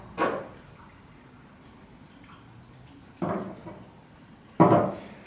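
A few short clicks and knocks as small metal flashlight parts and a battery are picked up and set down on a wooden table, with a louder pair near the end.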